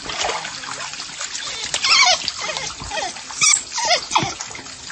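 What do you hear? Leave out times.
African wild dogs splashing and sloshing about in a shallow pool of water, with irregular splashes and trickling.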